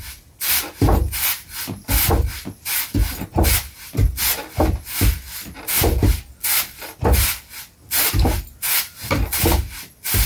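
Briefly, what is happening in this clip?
Paddy being pounded by hand with a wooden dheki lever pounder and an okhli mortar and pestle, dehusking the grain.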